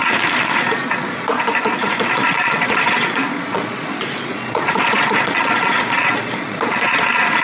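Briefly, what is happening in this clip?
Chef's knife rapidly chopping leafy green herbs on a plastic cutting board.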